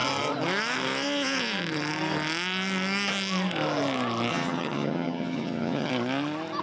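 Racing car engine revving hard, its pitch climbing and dropping several times.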